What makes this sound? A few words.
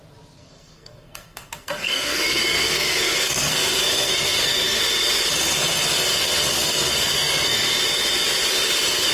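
hand mixer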